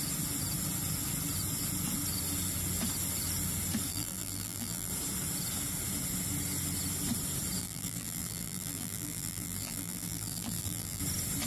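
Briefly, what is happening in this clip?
Steady high-pitched trilling of night insects, likely crickets, over a low hum.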